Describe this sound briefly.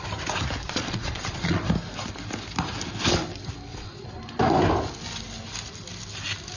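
Cardboard shipping carton and plastic packaging being opened and handled: scattered rustles, crackles and scrapes.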